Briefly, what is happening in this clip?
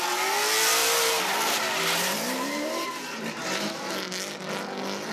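Drift cars sliding through a run: engines revving up and down again and again as the drivers work the throttle, with tyres squealing and skidding.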